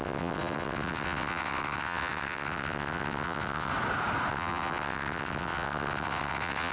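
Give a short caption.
Steady road traffic noise from cars driving along the roads and roundabout, a continuous rush of engines and tyres, with wind buffeting the camera's built-in microphone.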